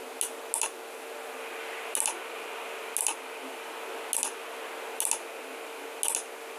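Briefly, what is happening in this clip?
Computer mouse clicking.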